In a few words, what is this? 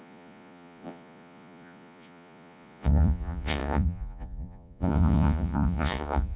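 shotgun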